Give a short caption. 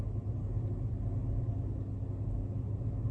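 Steady low rumble of a lidded pan of curry cooking on the stove, with no separate pops or clicks.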